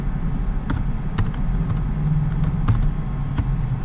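Typing on a computer keyboard: several separate key clicks at an irregular pace, over a low steady hum.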